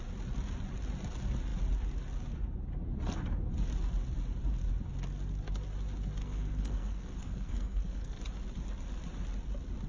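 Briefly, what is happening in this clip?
Heavy rain drumming on a car's roof and windshield, heard from inside the cabin, over a deep low rumble that swells and fades a couple of times.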